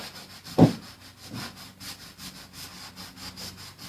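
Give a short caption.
Cloth applicator pad wiping spray wax across a painted wooden dresser drawer: faint, quick rubbing strokes.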